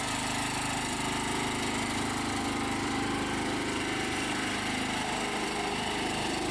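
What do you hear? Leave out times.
Honda GX390 13 hp single-cylinder gasoline engine on a Miller MB16 concrete power buggy, freshly started and running steadily while the buggy is driven. Its pitch shifts a little now and then.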